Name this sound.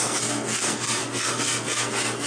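scrub brush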